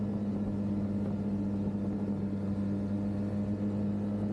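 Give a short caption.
Snowmobile engine running steadily under way on the trail.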